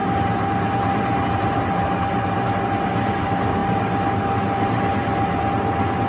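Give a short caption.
Vertical milling machine running with a steady mechanical hum and a steady whine.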